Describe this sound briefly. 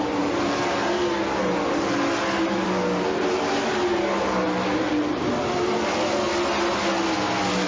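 Several 410 sprint cars running at racing speed, their methanol-burning 410-cubic-inch V8s very loud, with pitch rising and falling as cars pass and go through the turns.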